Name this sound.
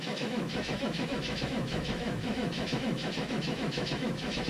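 diesel engine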